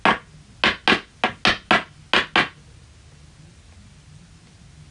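A run of about eight sharp, hard knocks in under three seconds, then quiet: a stuck bottle being rapped on a tabletop to loosen its cap.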